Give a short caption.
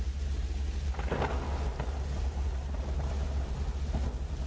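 Heavy rain pelting a moving microvan, a dense steady hiss over a constant deep rumble of the driving.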